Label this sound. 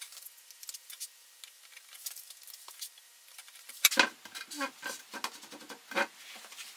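handling noise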